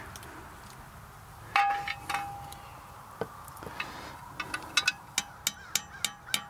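Hammer tapping stainless steel lag bolts into their wall anchors through the hose-reel mounting bracket, each blow ringing with a clear metallic tone. A few strikes come about two seconds in, then a quicker run of taps, about three a second, near the end.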